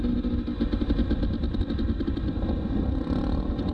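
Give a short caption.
Dirt bike engine running under way, its pitch climbing and dropping several times with the throttle, over steady wind rush.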